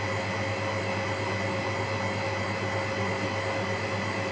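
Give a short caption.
Steady drone of an electric fan motor moving air: a low hum with a steady higher tone over an even rush of air, unchanging throughout.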